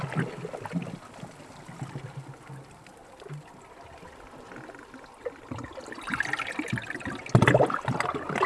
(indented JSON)
{
  "title": "Coz-pors, Trégastel, France - Burping Water in a crack of a rock [Coz-pors]",
  "date": "2019-04-01",
  "description": "L'eau s'écoule dans une petite fissure le long du rocher.\nThe water flows in a small crack along the rock.\nApril 2019.\n/Zoom h5 internal xy mic",
  "latitude": "48.84",
  "longitude": "-3.52",
  "timezone": "Europe/Paris"
}